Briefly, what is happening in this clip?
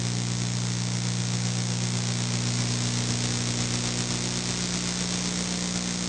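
Steady low electrical hum with faint hiss and no other sound: the blank stretch of an off-air videotape recording between programme segments.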